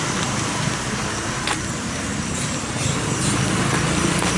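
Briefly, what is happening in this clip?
Street sounds: motorcycle and car engines running over a steady traffic background, with indistinct voices of people nearby.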